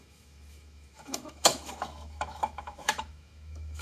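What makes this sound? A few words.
toy truck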